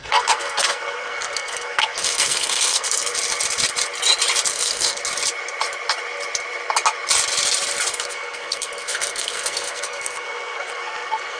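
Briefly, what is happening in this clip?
Kitchen knife cutting purple sweet potato and chikuwa on a wooden cutting board: scraping and rubbing early on.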